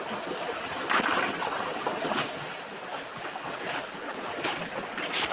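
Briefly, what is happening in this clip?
Shallow rocky stream running, with splashes as people wade and reach into the water.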